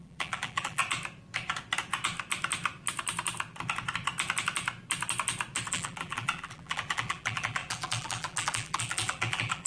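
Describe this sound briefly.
Typing on a Blackweb mechanical keyboard with clicky Outemu blue switches, a few of them replaced by Cherry MX Browns: a rapid stream of key clicks.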